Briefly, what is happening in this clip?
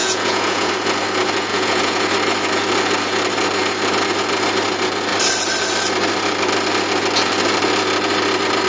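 Horizontal water-fed grinding wheel running with a steady motor hum while the steel bolster of a Wüsthof chef's knife is pressed against the abrasive stone to grind it away.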